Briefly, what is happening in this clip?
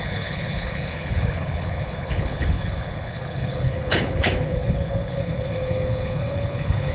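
Boeing 717's twin rear-mounted Rolls-Royce BR715 turbofans spooling up for takeoff.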